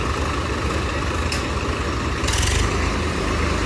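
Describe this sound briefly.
Diesel tractor engines running under load as they strain to pull a tractor stuck in paddy-field mud.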